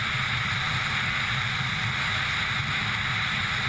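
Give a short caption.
2003 Ski-Doo MX Z Renegade 800 snowmobile's two-stroke twin accelerating hard.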